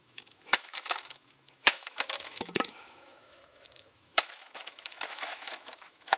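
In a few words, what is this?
laptop smashing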